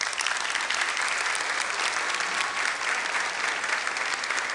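Audience applauding, a steady patter of many hands clapping that starts abruptly and keeps on.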